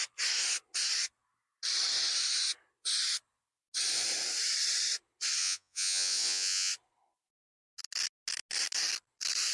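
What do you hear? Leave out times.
Aerosol spray can of textured paint hissing in a string of short bursts, each stopping sharply, as a textured coat is laid on and evened out.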